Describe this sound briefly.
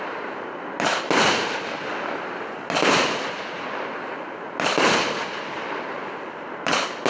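A 19-shot, 1.2-inch consumer fireworks cake (Russkaya Pirotekhnika 'Kremlevskie kuranty') firing shot after shot.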